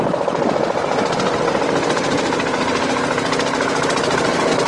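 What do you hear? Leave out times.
Light two-bladed helicopter running, its rotor blades beating rapidly and steadily over the drone of its engine.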